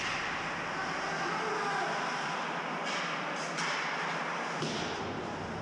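Ice hockey game noise from close behind the net over a steady arena hum: a few sharp stick and puck clicks, and a loud knock about four and a half seconds in as the goalie drops to block a shot.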